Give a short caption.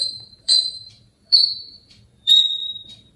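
African grey parrot whistling.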